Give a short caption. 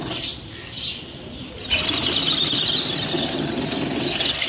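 Water splashing and churning around a scale RC Land Rover D90 crawler held in a tub of water: two short bursts.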